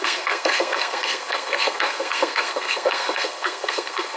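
Light clicking of a hand screwdriver turning screws into the plastic housing of a cordless drill, a quick run of small ticks about three or four a second.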